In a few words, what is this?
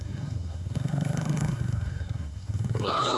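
dirt bike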